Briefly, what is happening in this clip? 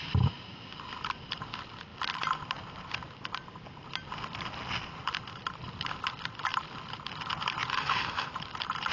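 Skis sliding and scraping over snow.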